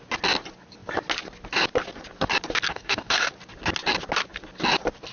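A quick run of short scrapes and knocks, about a dozen, as MDF clamp pieces and a cordless drill are handled and set down on a cutting mat.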